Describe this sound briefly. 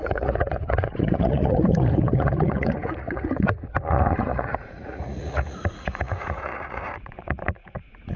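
Diver breathing through a diving regulator underwater: a short hiss on each inhale.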